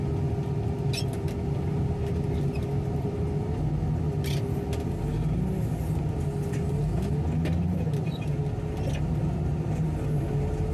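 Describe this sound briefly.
Loader's diesel engine running steadily with a constant whine, heard from inside the cab.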